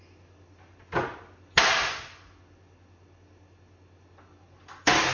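Loud knocks and bangs from a wooden kitchen cupboard door: two knocks close together about one and a half seconds in, then a sharp bang a little over four and a half seconds in as the door swings open, each with a short ringing tail. A steady low hum lies underneath.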